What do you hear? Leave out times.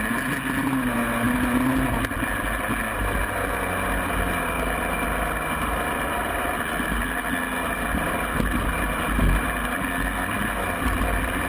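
Small off-road motorcycle engine running steadily on the move.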